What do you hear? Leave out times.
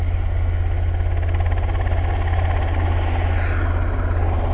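Sikorsky S-92A helicopter taxiing with its rotors turning: a loud, steady turbine-and-rotor noise over a strong low hum.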